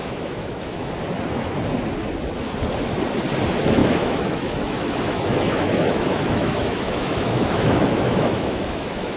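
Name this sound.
wind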